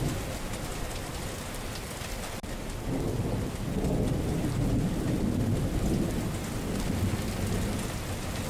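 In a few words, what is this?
thunderstorm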